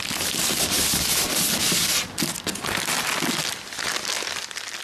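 Sealed sample mailing bags crinkling and rustling as they are folded and pressed flat by hand, dense in the first couple of seconds, then thinning out and fading near the end.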